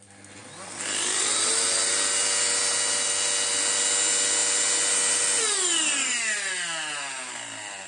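Miele C3 vacuum cleaner motor switched on, spinning up in about a second, running steadily for about four seconds, then switched off and winding down in a falling whine. The motor is worn, and the owner thinks the bearings have gone: the fan is rubbing on its fan case, and the machine is still no good.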